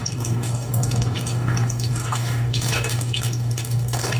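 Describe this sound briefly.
A thin stream of water from a tap trickling and splashing onto a tiled floor, with many small scattered drips and splashes.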